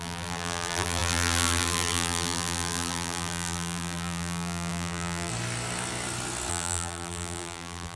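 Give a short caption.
A small motor vehicle's engine passes close on the wet road.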